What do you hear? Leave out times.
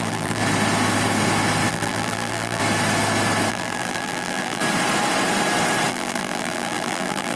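Diesel engine of an Aimix AS2.6 self-loading concrete mixer running steadily.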